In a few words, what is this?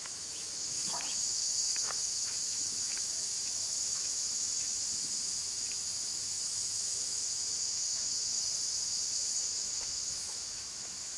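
insects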